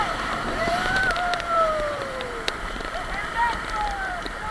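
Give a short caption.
Whitewater rushing and splashing around an inflatable raft as it runs a rapid, with paddle strokes in the water.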